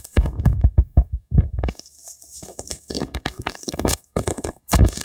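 Handling noise on a phone's microphone: a run of loud, irregular bumps and rubbing as cloth and hands brush and knock against the phone while it is moved.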